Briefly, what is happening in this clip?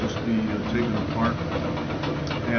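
A steady mechanical hum that holds a few even tones.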